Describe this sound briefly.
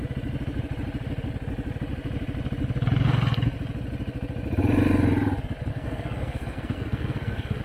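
Dirt bike engine running at low speed in low gear, swelling with throttle blips as it crawls over rocks, with a few sharp knocks and clatter from rocks and the bike.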